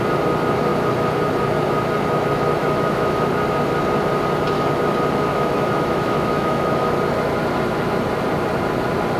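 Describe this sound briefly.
Poreba TPK-90Ax2M hollow-spindle engine lathe running, its gearing driving the carriage along the bed on longitudinal power feed.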